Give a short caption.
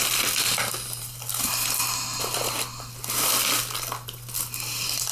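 Wrapper crinkling and tearing, with the dry crackle and snap of a freeze-dried vanilla ice cream sandwich being broken apart by hand onto a plate, in irregular bursts of rustling and crunching.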